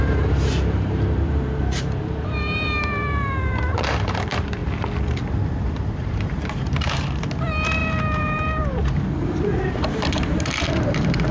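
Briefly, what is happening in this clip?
Hungry cats meowing to be fed: about four drawn-out meows, each falling in pitch, spread through the stretch. Between them come scattered sharp clicks and rattles as food is handled.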